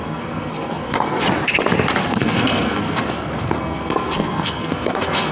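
Tennis rally on an indoor hard court: sharp pops of racket strikes and ball bounces, starting about a second in and coming roughly once or twice a second, with footwork on the court, over a hushed arena.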